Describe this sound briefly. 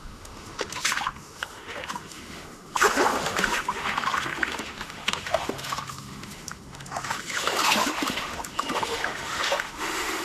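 Water sloshing and trickling around a kayak.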